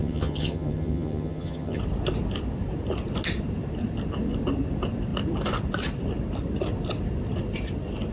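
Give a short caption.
A person eating rice and chicken gravy by hand, close-miked: chewing, with sharp clicks and crunches now and then.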